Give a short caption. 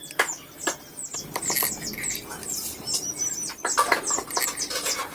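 Irregular light clicks and taps of hand work as the oil filter cover bolts of a Suzuki Raider R150 motorcycle are put back in, with small birds chirping throughout.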